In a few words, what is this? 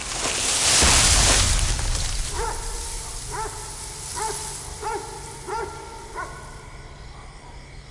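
thunder, dog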